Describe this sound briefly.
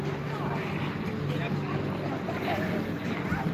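Open-air ice rink ambience: a steady hiss of skate blades on the ice, with the voices of many skaters.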